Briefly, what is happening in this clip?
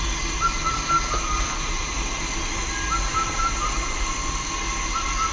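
Tropical rainforest ambience at dusk: a steady high insect drone.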